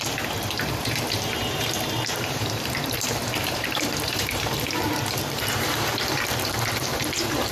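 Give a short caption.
Breadcrumbed, egg-coated chicken cutlets shallow-frying in hot oil in a pan: a steady sizzle with many scattered crackles and pops.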